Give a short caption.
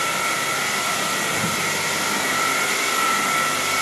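Bona electric floor scrubber running steadily while washing a bamboo parquet floor: a motor whine with two high steady tones over a low hum that pulses unevenly.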